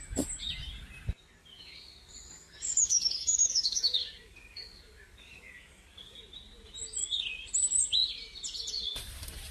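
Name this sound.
birds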